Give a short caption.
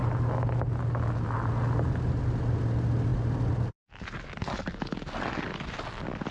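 Pickup truck engine running with a steady low hum as the truck rolls slowly past close by over packed snow.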